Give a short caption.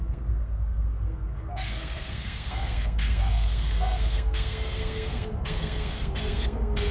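Vinyl paint being sprayed in six hissing bursts.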